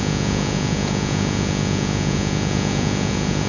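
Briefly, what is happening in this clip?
Steady electrical mains hum with hiss, unchanging throughout, with no speech over it.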